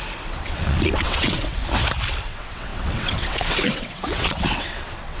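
Wind buffeting the microphone as a heavy, gusting low rumble, with surf noise behind it.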